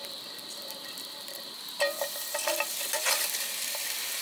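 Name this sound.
frying food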